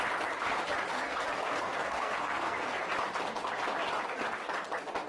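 A class of high-school students applauding together: a dense, loud round of clapping that thins to scattered single claps near the end.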